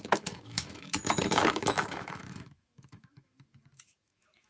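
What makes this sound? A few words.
spinning top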